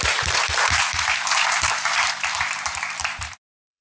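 Audience applauding: dense, many-handed clapping that thins a little, then stops abruptly about three and a half seconds in.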